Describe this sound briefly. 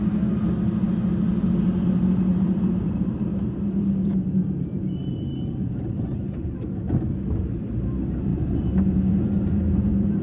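Road traffic heard from inside a moving car: a steady engine hum over tyre rumble.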